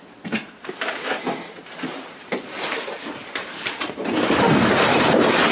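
A door being pushed open, with a few knocks and rustles, then a loud scraping and creaking in the last two seconds.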